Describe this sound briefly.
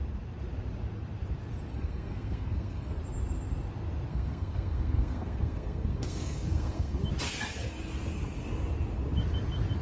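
2018 New Flyer Xcelsior XD60 articulated bus rumbling as it pulls into a stop.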